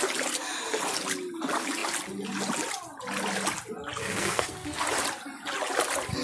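Legs wading through shin-to-knee-deep flood water, a slosh and swish of water with each stride, a little more than one step a second.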